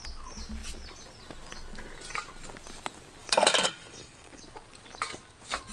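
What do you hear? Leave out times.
Metal utensils clinking against an aluminium cooking pot.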